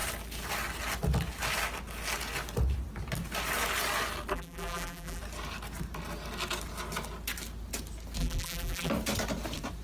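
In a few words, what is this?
snow shovel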